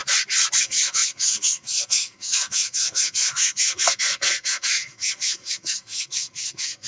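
Wet 400-grit sandpaper rubbed by hand in quick back-and-forth strokes, about six a second, on the painted Bakelite cabinet of a 1950 Zenith G516 clock radio: wet sanding off paint overspray.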